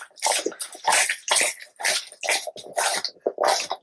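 Yellow Labrador retriever eating raw beef and chicken pieces off a tabletop: wet, irregular chewing and lip-smacking, a few sounds a second.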